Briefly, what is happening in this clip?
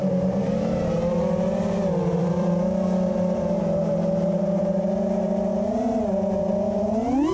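FPV quadcopter's four EMAX ECO II 2306 1900KV motors spinning 5-inch three-blade props, heard on board: a steady buzzing whine that dips and swells slightly with throttle.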